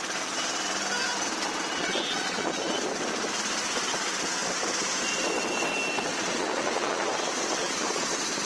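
Auto-rickshaw's small engine running steadily at cruising speed, heard from inside the open cabin, with a fast rattle and road and wind noise.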